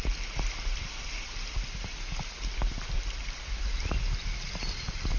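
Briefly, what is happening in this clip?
Fast-flowing river water swirling against a rocky bank, under a low, muffled rumble of wind on the camera's microphone, with frequent short knocks throughout.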